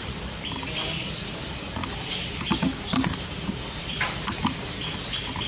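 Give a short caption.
Insects keeping up a steady high-pitched drone.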